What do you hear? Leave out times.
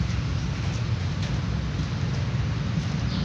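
Steady low hum and hiss, with a kitten eating rice from a metal bowl.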